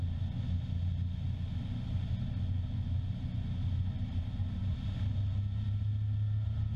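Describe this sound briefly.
DAR Solo ultralight aircraft's engine and propeller droning steadily in flight, with air rushing past the strut-mounted microphone.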